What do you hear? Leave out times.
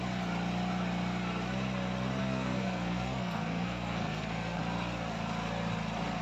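Off-road Jeep's engine running at steady, slightly wavering revs as it drives over a dirt track, heard from inside the cabin.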